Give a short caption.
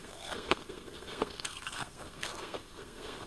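A person chewing chunk ice close to the microphone: a dense, continuous run of quick, crisp crunches.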